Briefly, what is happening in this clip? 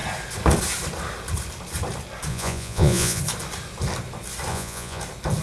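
Light bare-knuckle sparring: bare feet stepping and shuffling on foam mats, and strikes landing on the body, as irregular thuds and slaps.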